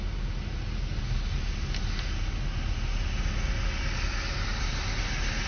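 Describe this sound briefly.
A car driving on snowy city streets: a steady low rumble of engine and road.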